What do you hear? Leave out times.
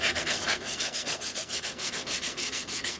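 Sandpaper rubbed by hand in quick, steady back-and-forth strokes over the rusted sheet-metal top of an electrical box.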